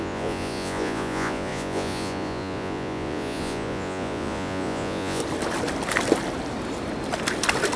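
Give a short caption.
A hooked trout splashing at the water's surface in irregular bursts while it is played and drawn into a landing net, over a steady trickle of flowing water.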